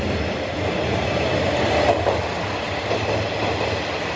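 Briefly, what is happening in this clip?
Electric train running past close to a station platform.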